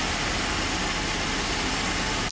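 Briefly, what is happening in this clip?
Steady hiss with a low hum.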